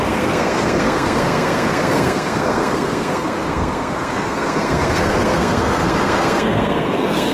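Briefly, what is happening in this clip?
Ocean surf breaking and washing over a rock ledge, a steady rushing, with wind buffeting the microphone.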